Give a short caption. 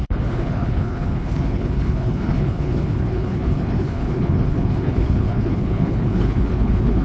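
Electric commuter train heard from inside the carriage.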